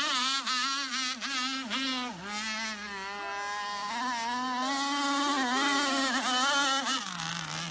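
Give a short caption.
Two-stroke chainsaw engine fitted in an RC powerboat, running at high revs with its pitch wavering as the throttle is worked.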